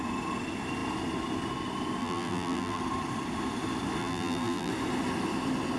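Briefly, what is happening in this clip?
Convair 580's Allison 501 turboprop engines running on the ground: a steady propeller drone with a turbine whine.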